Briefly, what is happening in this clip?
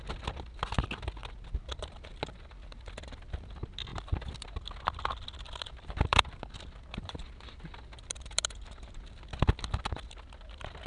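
Irregular clicks and knocks of plastic modular switches, small screws and nuts being handled and fitted into a laminate switchboard sheet on a tabletop.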